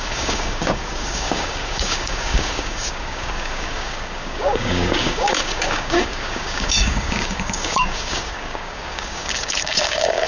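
A sparkling-wine bottle opened by hand: small handling clicks, then the cork pops once, loud and sharp, about seven and a half seconds in. Wine is then poured into a glass, ending in a brief glass ring near the end.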